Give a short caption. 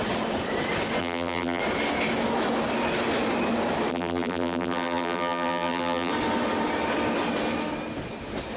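Passenger train running through a tunnel: a loud, steady rumble and clatter of wheels on rails echoing off the tunnel walls, with short high wheel squeals now and then.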